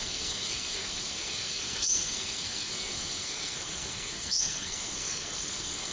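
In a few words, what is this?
bird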